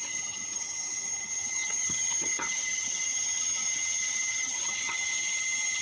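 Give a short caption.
LEGO Technic 43362 light 9V geared mini-motor running with no load after its rebuild: a quiet, steady high-pitched whine.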